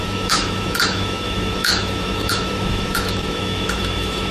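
Seed shells cracked between the front teeth: a run of sharp little cracks about every half second to a second, fading after about three seconds, with one more near the end.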